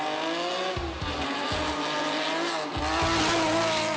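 Datsun 280Z race car's engine revving hard as it accelerates past, its pitch wavering up and down and loudest a little past halfway as the car comes closest.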